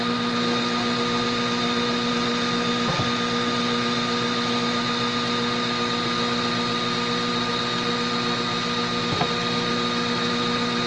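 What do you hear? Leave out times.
Homemade 3D printer running mid-print: a steady mechanical hum made of several constant tones.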